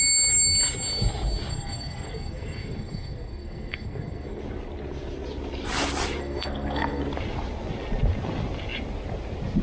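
A bell-like ring with a few clear overtones just after the start, fading away over about two seconds. Then faint handling noise, with a short rush of noise about six seconds in.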